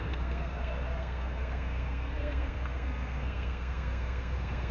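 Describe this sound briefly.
Outdoor background sound: a steady low rumble with faint voices of people talking in the distance.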